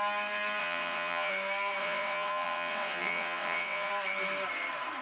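Orpat 1200-watt mixer grinder's motor running, its blade grinding coconut in the stainless steel jar: a loud, steady whine whose pitch sags briefly a little past halfway and then picks up again.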